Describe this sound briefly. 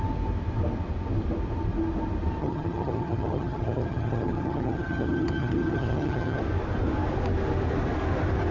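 A TGV Duplex double-deck high-speed trainset rolling past.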